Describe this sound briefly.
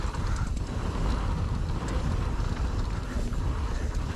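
Mountain bike descending a rough enduro trail at speed: tyres rumbling over dirt, roots and rocks, with constant clattering knocks and rattles from the bike.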